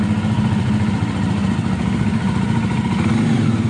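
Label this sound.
motorcycle engine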